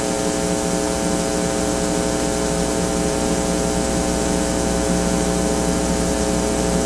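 Steady electrical mains hum, made of several evenly spaced tones, over a faint even hiss, with a thin high whine on top. It is the recording's own background noise, with no other sound.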